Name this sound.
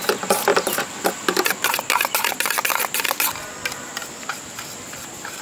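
spoon in bowl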